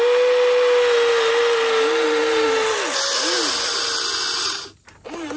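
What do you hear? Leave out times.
Electric gear motors of a Huina RC excavator whining as the boom, arm and bucket move, the pitch sliding up and down as each motion starts and stops.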